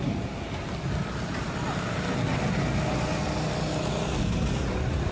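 Thunder rumbling low and rolling on, swelling twice, about two and a half and four and a half seconds in.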